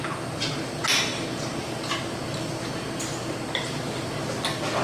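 A chimpanzee eating from a crumpled paper bag: irregular crinkles of paper and mouth clicks, one louder about a second in.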